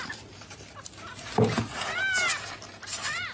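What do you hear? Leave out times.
Very young kitten mewing.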